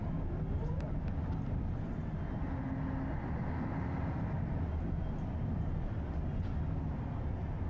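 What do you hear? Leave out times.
Scania K113CRB bus's 11-litre six-cylinder diesel engine running hard, heard from inside the passenger saloon, with a loud, coarse thrash.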